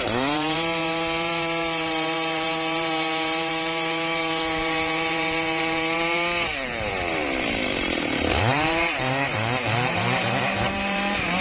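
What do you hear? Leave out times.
Petrol chainsaw cutting sonokeling (Indian rosewood) logs.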